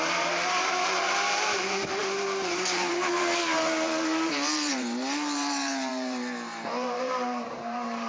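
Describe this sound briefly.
Small racing hatchback engines revving hard through tight cone chicanes, the pitch climbing and dropping again and again as the drivers lift off, brake and accelerate. Three separate passes are heard.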